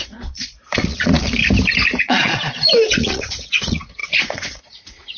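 Month-old barred chickens peeping. About half a second in, the flock breaks into a loud scramble of wings and feet in the straw, with squawks over it for several seconds, then settles back to scattered peeps near the end.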